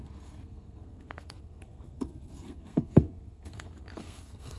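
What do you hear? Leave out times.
Soft handling sounds of bag contents on a tabletop: fabric and a clear vinyl pouch rustling and scraping.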